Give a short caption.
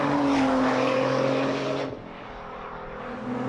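Nissan R35 GT-R's twin-turbo V6 driven hard on a winding tarmac rally stage: the engine note repeatedly climbs through the revs and drops back with gear changes and lifts for corners. The sound changes abruptly a few times where separate shots are cut together.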